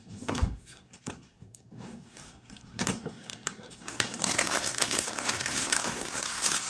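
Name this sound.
booster pack wrapper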